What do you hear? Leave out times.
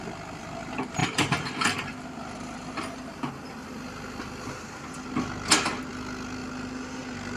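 Komatsu PC78UU mini excavator's diesel engine running steadily with a constant hum while it digs soil.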